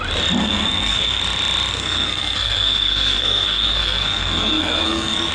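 Electric livestock clippers running with a steady high-pitched whine, starting about half a second in, as they cut the long hair of a cow's tail switch.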